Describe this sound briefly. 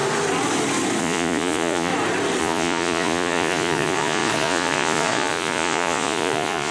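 A pack of dirt-track sport modified race cars running at race speed, many engines overlapping, their pitch rising and falling again and again as the cars lift and get back on the throttle through the turns and pass by.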